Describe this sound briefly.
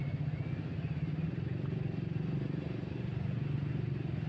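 Steady low rumble of outdoor background noise, unbroken.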